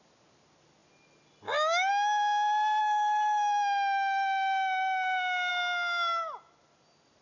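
Coyote howl blown on an MFK Blackout Howler hand call: one long howl that swoops up about one and a half seconds in, holds steady for about five seconds, then drops away at the end. It is a long, drawn-out lone howl meant to sound non-intimidating to coyotes in the area.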